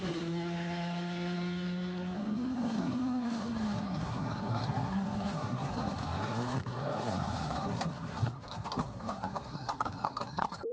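Rally car engines at high revs: the pitch is held steady, then rises and falls repeatedly as the car is driven hard, followed by a noisier stretch of engine and road noise with clicks and rattles. Near the end the sound cuts out briefly to a short steady tone.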